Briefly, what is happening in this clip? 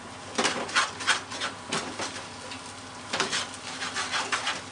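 Spaghetti with bacon and onion sizzling as it is stir-fried in a frying pan, tossed with tongs that click and scrape against the pan in several short clusters.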